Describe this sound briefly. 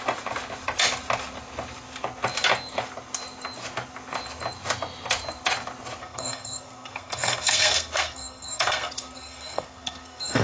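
Clicks, knocks and scrapes of a screwdriver and metal parts as the screws holding a CRT monitor's chassis are undone and the chassis is worked loose.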